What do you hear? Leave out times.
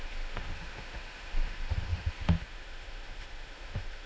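Steady rushing noise of a small boat moving on river water, with a low rumble under it and scattered knocks and thumps.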